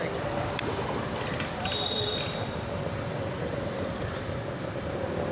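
Outdoor background with indistinct voices over a steady hum, and a single sharp click about half a second in.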